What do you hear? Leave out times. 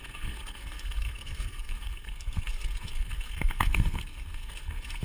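A mountain bike descending a dirt singletrack: steady wind buffeting on the camera's microphone and rumble from the tyres and frame over the dirt. A few sharp knocks and rattles from the bike come over bumps.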